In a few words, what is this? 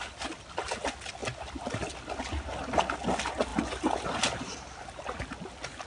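dog splashing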